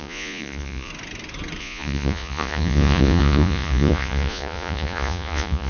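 Wind buffeting the microphone: an irregular low rumble that swells about two seconds in, is loudest in the middle and then eases, with a few faint clicks.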